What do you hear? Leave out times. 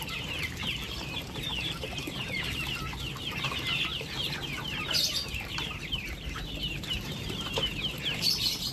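Flock of domestic geese and muscovy ducks feeding, with a steady high chatter of small calls throughout.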